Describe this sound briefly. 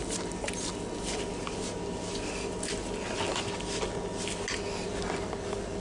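Occasional sharp clinks and knocks of things at a kitchen sink.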